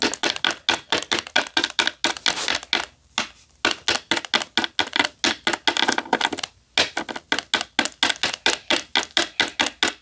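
Handling noise: fingers tapping and clicking on the camera, a fast irregular run of sharp taps at about three or four a second with two short pauses, then a louder rubbing burst near the end.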